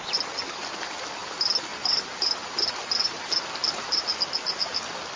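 Male Indian dancing frog calling: a series of short high chirps that come faster and faster, then stop shortly before the end, over a faint steady hiss.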